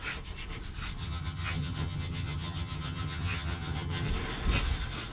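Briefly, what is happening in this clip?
Control arm mounting bolt being worked loose and turned out, with steady rasping, scraping metal-on-metal strokes.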